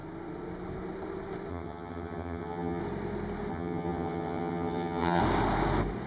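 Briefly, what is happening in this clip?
A Fiat compact MPV's engine revving up and held at high revs while the car strains, wheels in a gravel-track ditch, to climb out.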